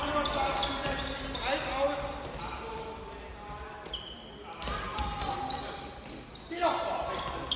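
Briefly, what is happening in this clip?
Handball match in an echoing sports hall: players calling out to each other, with the ball bouncing on the wooden floor in scattered sharp thuds.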